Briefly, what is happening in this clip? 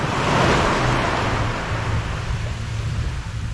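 Wind buffeting the microphone over shallow sea water lapping at the shore. There is a constant low rumble.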